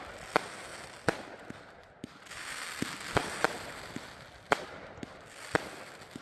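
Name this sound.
firework cake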